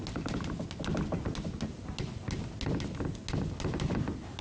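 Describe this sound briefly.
Chalk writing on a blackboard: a quick, irregular run of taps and short scratches as the letters are written.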